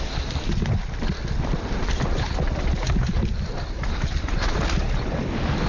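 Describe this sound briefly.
Wind buffeting a helmet-mounted action camera's microphone during a fast mountain bike descent on a dirt trail. Tyre noise runs underneath, and the bike over roots and rocks gives many quick knocks and rattles.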